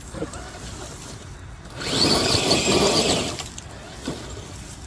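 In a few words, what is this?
RC car motor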